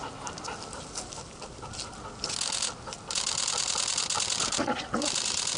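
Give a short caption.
Camera shutters firing in rapid bursts.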